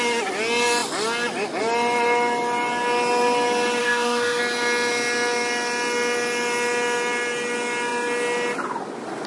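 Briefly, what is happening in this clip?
A small high-revving gas engine, throttled up and down again and again.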